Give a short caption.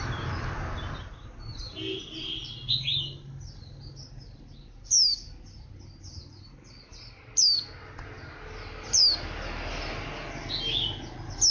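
White-eye singing.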